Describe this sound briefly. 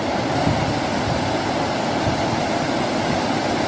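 Water rushing steadily over a low weir and through concrete blocks in a shallow river.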